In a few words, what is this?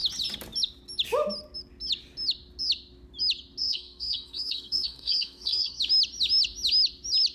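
chick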